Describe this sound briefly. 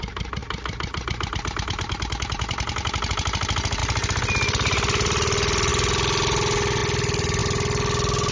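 Small stationary diesel engine starting up.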